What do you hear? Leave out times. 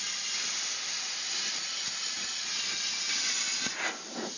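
Plasma cutter cutting a round hole through the steel end of a fuel tank: a loud, steady hiss of the arc and air.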